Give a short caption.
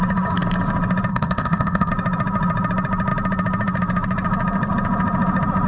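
Hydraulic mowing bucket on a Takeuchi 145 mini excavator running, its reciprocating cutter bar clattering fast and steadily through reeds and ditch plants over the excavator's steady engine hum.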